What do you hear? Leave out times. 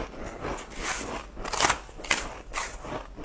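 Shaved ice being crunched and chewed mouthful after mouthful, picked up close by a clip-on microphone: rapid, irregular crisp crunches throughout.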